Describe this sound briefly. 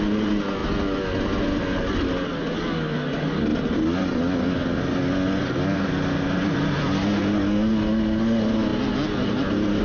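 Racing motorcycle engine under load, its revs climbing and dropping again and again, over steady riding noise.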